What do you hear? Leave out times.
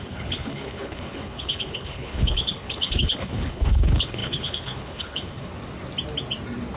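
European goldfinches twittering together in a run of short, high chirps and trills.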